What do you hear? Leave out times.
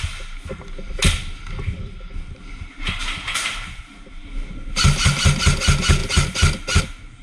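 Airsoft gun firing long runs of rapid shots.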